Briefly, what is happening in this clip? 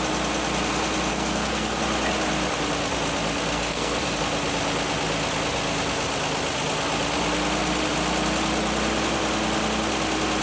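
International R-185 fire truck's engine idling steadily on its first start after sitting about six years.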